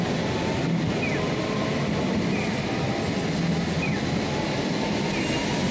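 Steady traffic noise at a city tram intersection, cars and a distant approaching streetcar, with short high chirps repeating about every second and a half.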